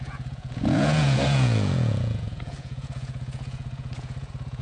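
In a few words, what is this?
motorcycle engine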